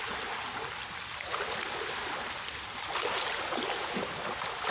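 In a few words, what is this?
water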